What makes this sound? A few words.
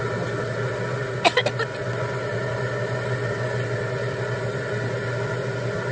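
potter's wheel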